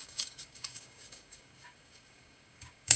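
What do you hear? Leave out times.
Scissors snipping the corners off a small folded strip of cardstock: a few faint, scattered snips.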